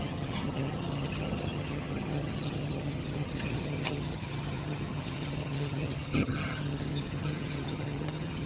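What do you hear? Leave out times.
Steady low outdoor background rumble, with a few faint high chirps now and then and some small clicks.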